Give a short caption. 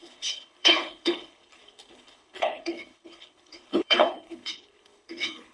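A slotted spatula stirring soya chunks and masala in a non-stick pan.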